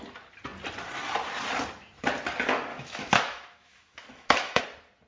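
Kitchen clatter: a series of separate knocks and clinks from dishes and containers being handled and set down, the sharpest a little under three and a half seconds in and twice about four and a half seconds in.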